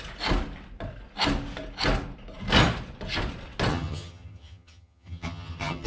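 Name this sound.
rasp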